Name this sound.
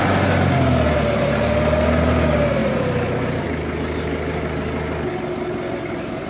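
forklift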